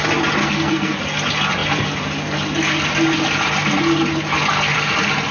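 Water splashing and bubbling in a fish tank with a steady rush, over a steady low hum.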